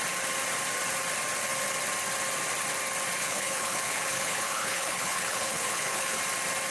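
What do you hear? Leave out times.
Film projector running: a steady mechanical whir and hiss with two faint steady tones above it.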